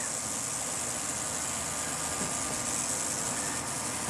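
Southwestern speckled rattlesnake rattling its tail: a steady, high, hissing buzz.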